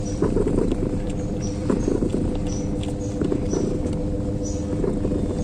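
Newborn kittens nursing: faint, short, high squeaks about once a second, with soft rustling.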